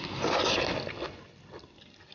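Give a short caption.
Two people eating rice and fried fish by hand: faint chewing and scattered soft clicks and smacks of mouths and fingers.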